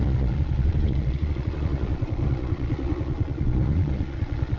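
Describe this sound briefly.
A small engine running steadily at an even speed, with a fast low throb.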